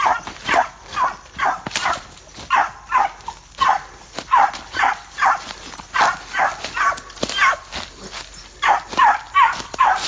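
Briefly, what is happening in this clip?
One-year-old beagle pup giving tongue on a solo run.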